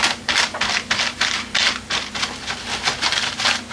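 Paintbrush scrubbing gesso over a page covered in torn masking tape: quick scratchy strokes, about four a second.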